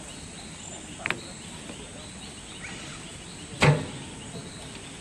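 Forest ambience: a steady hiss with a faint, high, steady insect drone. A sharp knock sounds about three and a half seconds in, with a smaller click a little after one second.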